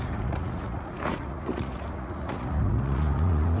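Road traffic rumbling by, with one vehicle's engine note rising in pitch near the end as it speeds up. There is a single faint click a little over a second in.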